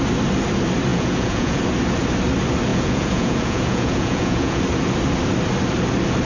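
Steady, low rush of airflow around a glider's cockpit in flight, unchanging throughout.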